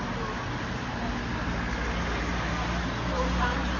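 City street traffic: a vehicle engine running with a steady low hum, with scattered voices from people at pavement café tables.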